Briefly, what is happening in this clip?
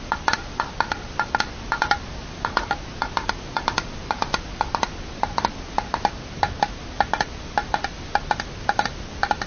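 Fingernails tapping on a Sakuma Drops candy tin.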